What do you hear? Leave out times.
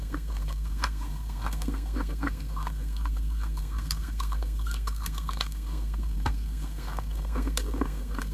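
Chalk being bitten and chewed close to the microphone: a dense, continuous run of dry crunches and crackles, with sharper louder bites here and there.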